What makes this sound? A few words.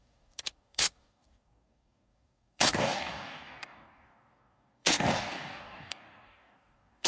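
rifle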